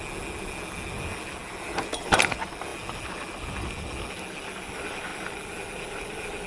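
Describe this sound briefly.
Mountain bike ridden down a dirt trail.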